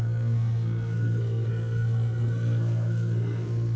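Small tour boat's engine running steadily at low speed, heard from on board as a constant, even hum.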